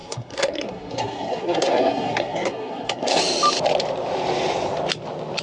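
Semi truck air brakes hissing in a short burst about three seconds in as the yellow parking-brake valve on the dash is worked, over the steady running of the truck. A few sharp clicks.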